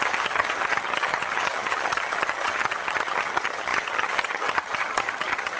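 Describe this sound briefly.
A crowd applauding: dense, continuous clapping that eases off a little as it goes on, in greeting to a newly announced prom king and queen.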